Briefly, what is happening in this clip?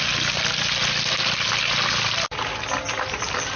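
Hot oil crackling and sizzling around a pork belly roll deep-frying in a wok.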